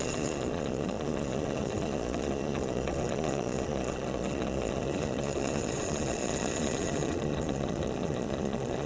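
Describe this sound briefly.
HO-scale model steam locomotive running on its track, a steady low whirring rattle from its small electric motor, gears and wheels.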